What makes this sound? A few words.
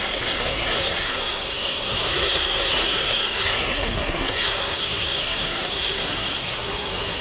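wind noise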